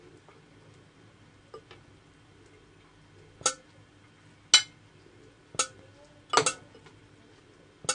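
A serving utensil clinking against a ceramic dinner plate while food is served onto it: a run of sharp clinks, about one a second, starting about three and a half seconds in.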